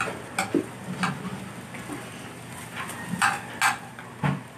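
A spoon clicking and tapping against a plate during eating, about seven short, irregular clicks, the sharpest near the end.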